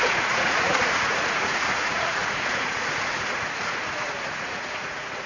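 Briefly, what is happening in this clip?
Concert audience applauding after an orchestral aria.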